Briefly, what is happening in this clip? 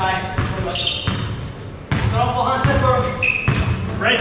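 Basketball players calling out to each other, voices echoing in a large gym, with a basketball thudding on the hardwood floor as it is dribbled, over and over.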